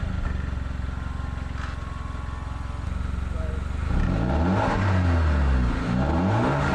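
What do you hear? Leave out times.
Hyundai Veloster four-cylinder engine heard through its stock exhaust.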